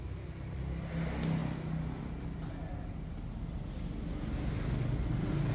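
Steady low hum of motor vehicle engines, growing louder near the end.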